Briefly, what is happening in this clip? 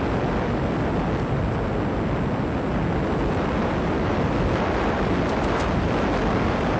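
Steady rushing wind noise on the onboard microphone of an electric AXN FPV model plane in flight, with the plane's motor and propeller noise buried in it.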